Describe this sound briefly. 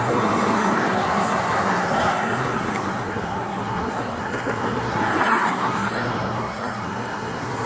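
2002 MAN 12.223 city bus driving, heard from the driver's seat: steady diesel engine and road noise.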